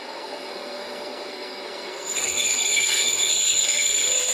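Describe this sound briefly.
EF66 electric locomotive and coupled HD300 hybrid shunter moving slowly along yard track: steady running noise.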